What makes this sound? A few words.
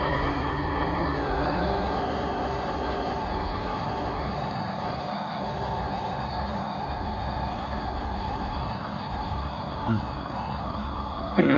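power sprayer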